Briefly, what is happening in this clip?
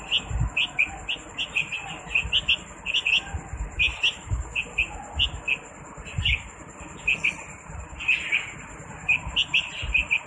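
Young bulbul chick chirping over and over.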